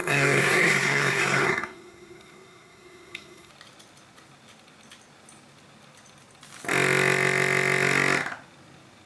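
Vacuum desoldering station's ERSA CU 100 A compressor switching on twice, each time running for about a second and a half with a buzzing hum and hiss. It is restoring the system's vacuum after the suction button on the X-Tool handpiece is pressed to suck molten solder off a pin. A few faint ticks sound between the two runs.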